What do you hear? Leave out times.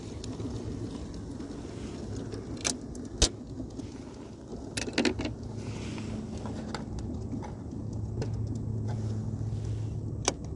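Handling noise as small plastic model figures are picked off a garden-railway station platform.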